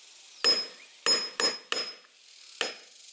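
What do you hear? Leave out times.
Hammer driving galvanized twist-shank nails into 2x6 tongue-and-groove wood roof decking: runs of quick blows, several to each nail, with a high metallic ring on some of the later strikes.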